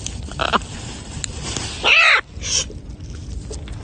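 Macaws squawking as they squabble over food: a short call just over half a second in, then a loud, harsh squawk about two seconds in and a weaker one right after, with a few light clicks between.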